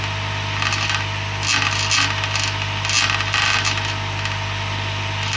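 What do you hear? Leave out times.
Aoyue INT852A+ hot-air rework station running steadily as its nozzle heats a circuit board, a low hum with a faint hiss of airflow. A handful of short scratchy clicks are heard.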